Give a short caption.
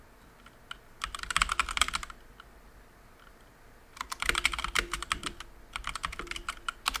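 Computer keyboard typing in quick runs of keystrokes.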